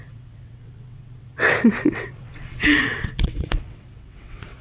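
Two short breathy vocal sounds, like soft sighs, about one and a half and two and a half seconds in, followed by a few soft thumps.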